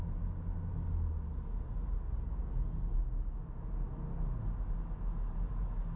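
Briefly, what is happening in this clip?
Seat Ateca's 1.5-litre four-cylinder petrol engine and tyre and road noise heard from inside the cabin while driving at low revs.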